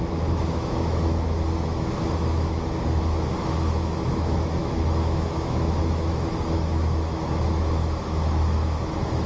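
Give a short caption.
Piper Aztec's twin piston engines and propellers droning with a slow pulsing beat on final approach.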